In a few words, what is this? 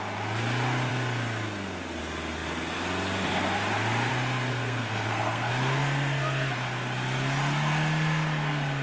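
car engine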